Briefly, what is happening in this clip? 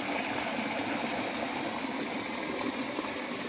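Meat sizzling loudly in a hot frying pan on a portable gas camp stove. The sizzle starts suddenly, eases off.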